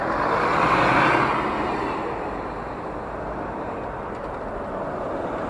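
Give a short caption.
Road traffic and wind noise on a moving bicycle's camera, with a bus passing close alongside.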